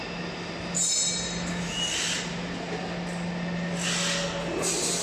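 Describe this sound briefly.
Workshop machinery noise: a steady low hum with several short bursts of hiss.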